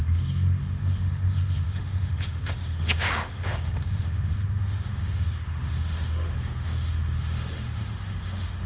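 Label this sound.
wind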